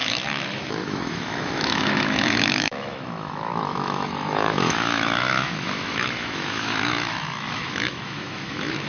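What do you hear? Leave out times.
Motocross bikes racing on a dirt track, their engines revving up and dropping back again and again as they accelerate out of corners and pass by.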